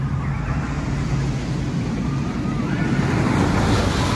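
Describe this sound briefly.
Skyrush, an Intamin steel roller coaster, with its train rushing along the track overhead.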